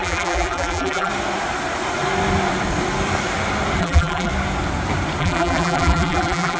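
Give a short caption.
Case IH Steiger 580 four-wheel-drive tractor's diesel engine running as the tractor pulls away across gravel.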